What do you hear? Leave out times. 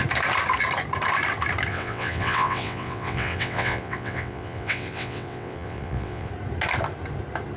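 Plastic toy fruits with hook-and-loop joins being cut and pulled apart with a plastic toy knife and handled: light plastic clicks, taps and short rips.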